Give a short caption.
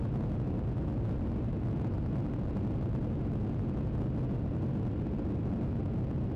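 Loud rumble inside an airliner cabin as the jet lands and slows on the runway.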